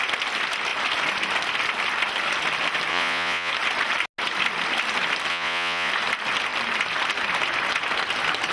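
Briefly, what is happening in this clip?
Concert audience applauding steadily.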